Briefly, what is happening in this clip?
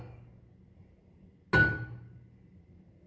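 Frying pan clanking against the metal grate of a gas stove as it is set down and shifted.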